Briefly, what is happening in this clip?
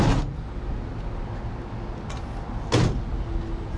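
A BakFlip hard folding tonneau cover on a pickup bed being folded back down and shut.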